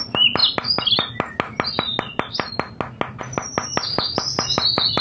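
A small hammer taps miniature wooden posts into place in quick, even light taps, about six or seven a second, while birds chirp.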